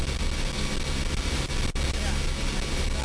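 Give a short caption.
C-130 Hercules turboprop engines droning steadily, with a loud rush of wind through the open rear ramp, heard from inside the cargo hold.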